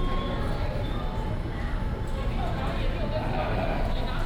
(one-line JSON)
{"title": "Hsinchu Station - In the station hall", "date": "2017-01-16 10:17:00", "description": "In the station hall, Traffic sound, Station Message Broadcast sound", "latitude": "24.80", "longitude": "120.97", "altitude": "28", "timezone": "GMT+1"}